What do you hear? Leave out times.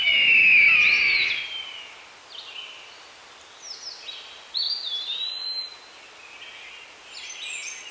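Several small birds singing and calling, a run of short whistled chirps and trills with gaps between phrases.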